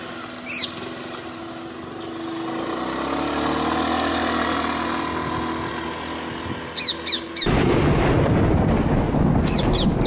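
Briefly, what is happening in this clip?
Small motor scooter engine running as it rides off, with birds chirping now and then.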